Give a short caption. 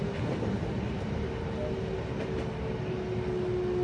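Kobe Electric Railway (Shintetsu) electric train running, heard from the cab.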